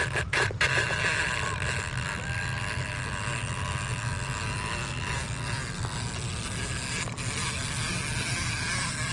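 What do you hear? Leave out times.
Axial RBX10 Ryft 1/10-scale RC rock bouncer's brushless motor and geared drivetrain whining as it crawls over rock.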